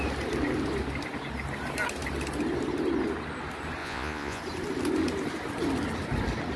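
Feral pigeons cooing: soft, low coos repeating every second or so, over a steady low hum.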